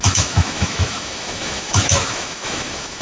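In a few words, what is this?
computer mouse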